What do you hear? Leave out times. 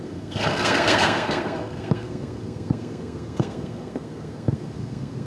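Basketball shots hitting the metal backboard and hoop.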